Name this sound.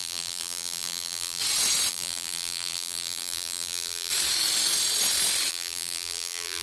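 angle grinder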